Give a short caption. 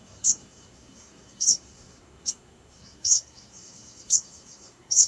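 Caged male olive-backed sunbird (sogon) calling.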